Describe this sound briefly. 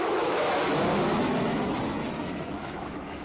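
F-16 Fighting Falcon jet passing low overhead.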